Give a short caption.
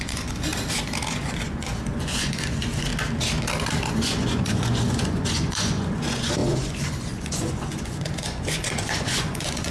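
Scissors snipping through folded paper, a long run of small cuts with a few sharper clicks between them.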